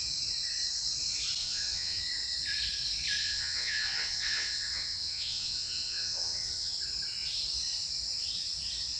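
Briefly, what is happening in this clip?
Forest ambience: a steady, high-pitched insect drone, with many short whistled bird notes repeating over it.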